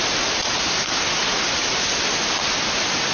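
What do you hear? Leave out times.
Steady hiss from a cell phone's microphone, with four faint, light clicks of handling noise spread through it.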